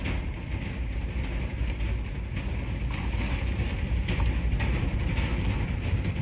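Vehicle crossing a steel truss bridge with a metal-plated deck, heard from inside the cabin: a steady low rumble of engine and tyres with a few knocks and rattles from the deck plates under the wheels.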